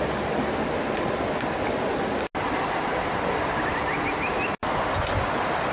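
Outdoor rural ambience: a steady, high-pitched insect trill over a background hiss. A short run of rising chirps comes about four and a half seconds in, and the sound drops out for an instant twice.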